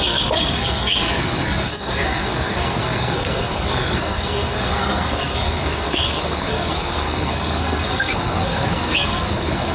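A steady high-pitched insect drone, with a handful of short faint chirps and a sharper click about two seconds in.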